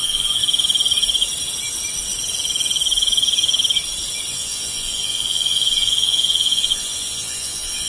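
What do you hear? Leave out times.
Insects chirping.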